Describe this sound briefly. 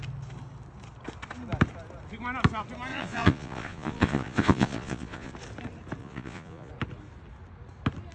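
A basketball bouncing on an outdoor asphalt court: sharp single bounces at uneven intervals.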